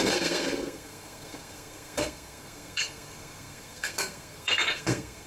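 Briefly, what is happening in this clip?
Kitchenware being handled on the counter beside the stove.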